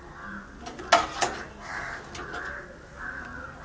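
Crows cawing repeatedly in the background. Two sharp clicks about a second in come from the computer's cables and plastic connectors being handled.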